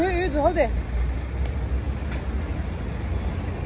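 Steady low rumble of road traffic on a busy street, with a woman's voice briefly at the start.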